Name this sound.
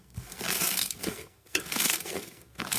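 slime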